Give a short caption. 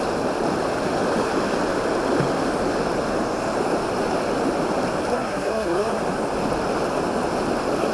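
Steady rushing of fast, shallow river water running over a rocky riffle.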